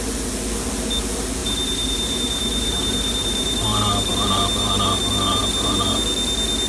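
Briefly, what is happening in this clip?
Steady electrical hum from a mains-powered coil apparatus.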